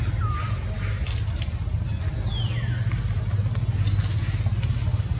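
Outdoor ambience: a steady low hum under short high chirps that repeat about once a second, with a short falling squeak about two and a half seconds in.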